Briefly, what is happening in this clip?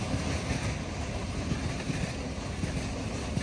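Freight train's container flat wagons passing close at speed: their wheels run on the rails with a steady, loud rumble that does not let up.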